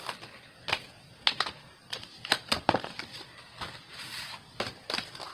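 Clear plastic packaging crinkling and crackling as it is handled and a die set is pulled out of its sleeve, in irregular short sharp crackles.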